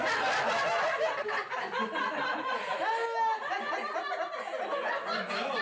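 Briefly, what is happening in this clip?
People laughing, a man and a woman among them.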